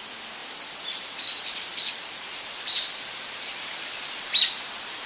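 Birds chirping in short high peeps, several louder ones through the middle and the loudest just before the end, over a steady outdoor hiss.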